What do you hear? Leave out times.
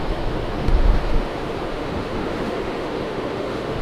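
Mountain trout stream rushing steadily, an even hiss of flowing water.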